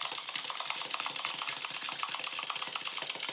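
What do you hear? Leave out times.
Wind-up chattering-teeth toy running on a tabletop.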